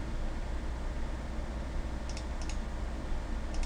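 Computer mouse button clicks: one click at the start, then quick double-clicks from about two seconds in as folders are opened in a file dialog. A faint steady hum lies under them.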